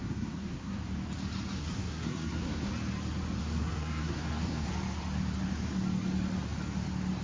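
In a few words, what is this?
engine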